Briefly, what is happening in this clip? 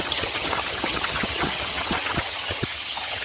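Heavy rain falling steadily: a dense hiss made of countless close drop ticks.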